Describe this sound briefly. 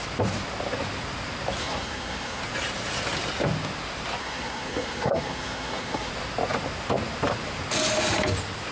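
Irregular knocks and clacks, with a few short scraping or rustling stretches in between.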